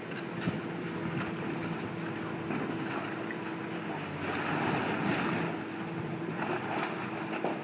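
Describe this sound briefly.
Komatsu hydraulic excavator's diesel engine running steadily while its bucket pulls down a fire-gutted brick building. Bricks and debris crash down several times.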